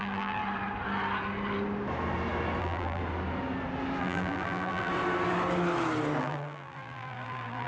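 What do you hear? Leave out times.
Road cars driven hard through track corners one after another: engines revving up and down with gear changes, and tyres squealing as the cars slide.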